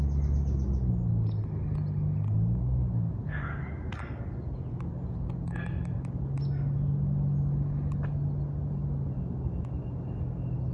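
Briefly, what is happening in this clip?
A steady low hum that shifts slightly in pitch a few times.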